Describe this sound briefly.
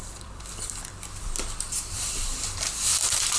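Trading-card packaging being handled and opened: scattered light clicks and rustles.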